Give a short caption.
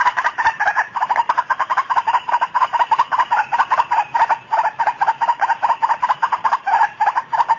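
White-breasted waterhens (ruak-ruak) calling: a loud, fast run of repeated notes. A few spaced calls come first.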